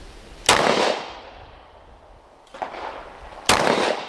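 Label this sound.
pistol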